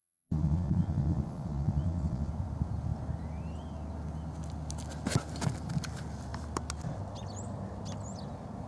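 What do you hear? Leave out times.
Placekicker's foot striking an American football off a kicking holder.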